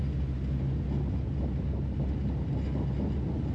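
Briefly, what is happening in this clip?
Harbour ferry under way: its engines run at a steady low hum, over the rush of water churned up in the wake.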